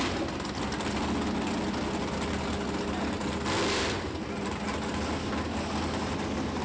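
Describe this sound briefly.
Drag car's big engine idling loud and steady while staged at the line, with five short rushing bursts that break over it at uneven intervals.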